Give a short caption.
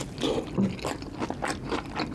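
Close-miked eating: crisp crunching bites and chewing of batter-fried giant green chili peppers, with wetter chewing of chive kimchi.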